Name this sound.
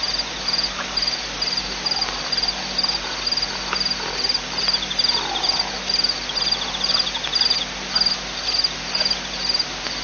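cricket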